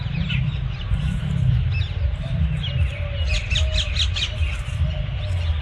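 Small birds chirping, with a quick cluster of high chirps about three and a half seconds in, over a steady low rumble.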